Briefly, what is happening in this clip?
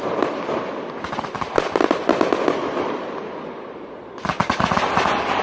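Fireworks display: many sharp bangs of launching and bursting shells.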